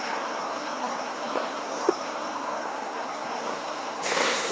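Steady chorus of insects chirring in a bamboo forest, growing louder and fuller about four seconds in, with a single short tick about two seconds in.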